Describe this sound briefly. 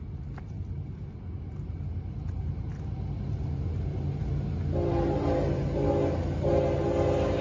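Union Pacific diesel locomotives rumbling as the train approaches.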